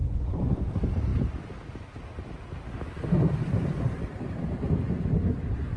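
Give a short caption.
Thunder rolling after a nearby lightning strike, heard from a car in heavy rain.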